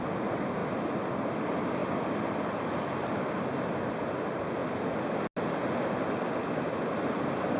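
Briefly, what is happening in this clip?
A river in full flood after heavy rain, its fast brown water churning over rapids and a weir-like waterfall.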